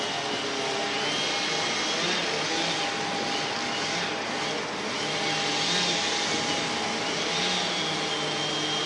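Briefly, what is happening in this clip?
Tracked Cat excavator with a grapple felling head running continuously, its engine and hydraulics giving a steady whine under an engine note that rises and falls.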